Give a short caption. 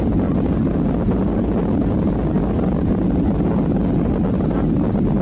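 Cabin noise of a Boeing 737-800 on the runway heard from a window seat: the CFM56 jet engines run with a loud, steady, low roar mixed with the rumble of the airliner rolling on the runway.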